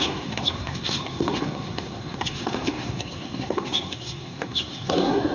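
Tennis rally: the ball is struck back and forth with rackets, five sharp hits at a steady tempo of about one every second and a quarter.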